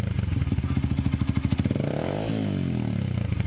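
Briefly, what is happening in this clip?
Yamaha MX King's 150 cc single-cylinder four-stroke engine running through an Akrapovic-style aftermarket slip-on muffler.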